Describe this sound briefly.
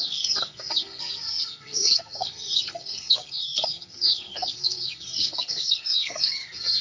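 A brood of baby chicks peeping continuously, many short, high, downward-sliding peeps overlapping.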